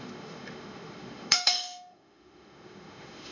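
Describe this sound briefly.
A metal spoon drops into a cereal bowl with a sharp clatter and a brief ring, after a few light clinks of spoon on bowl.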